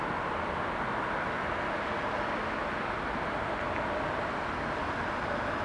Soundscapes > Nature
Continuous traffic noise with multiple cars driving in the background.
noise, vehicles, road, ambience, traffic, city, street, cars